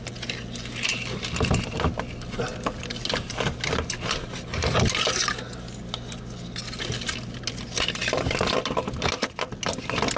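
Scattered metallic clinks, taps and knocks of a new starter motor being worked by hand up into the transmission housing of a VW Golf, over a steady low hum.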